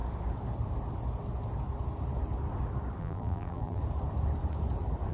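An insect, likely a cricket, trilling high and fast in two stretches: one of about two and a half seconds, then a shorter one of about a second near the end. A steady low rumble runs underneath.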